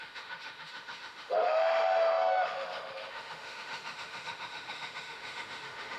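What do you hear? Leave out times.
Passing wooden carriages, their wheels clicking steadily over the rail joints. After a break.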